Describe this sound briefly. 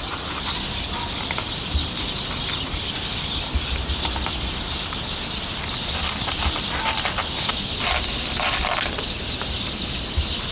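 Outdoor ambience dominated by a steady high-pitched buzzing drone.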